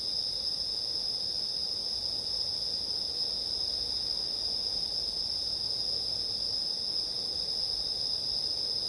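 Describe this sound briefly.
Crickets singing in a steady high-pitched chorus.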